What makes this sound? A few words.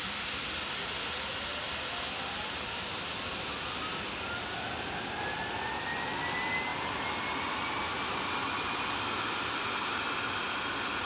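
jet engine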